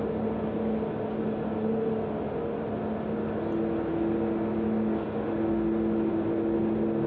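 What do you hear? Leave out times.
Liebherr R9800 mining excavator's engines and hydraulics running under load, heard inside the operator's cab as it digs and swings.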